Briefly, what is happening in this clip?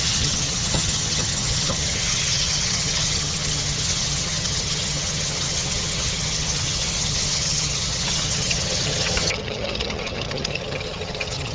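Flour-dusted tilapia fillet pieces sizzling as they shallow-fry in hot oil in a pan: a steady, dense hiss, with a steady low hum beneath.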